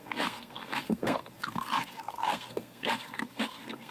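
Close-miked chewing of tomato: irregular mouth clicks and crackles, several a second.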